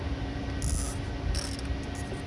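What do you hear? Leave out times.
Socket ratchet clicking in short bursts, about twenty strokes, as it is worked back and forth on an oil filter housing cap, tightening it down.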